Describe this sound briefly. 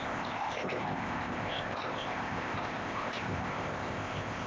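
Outdoor street ambience: a steady rush of wind on the microphone with traffic noise.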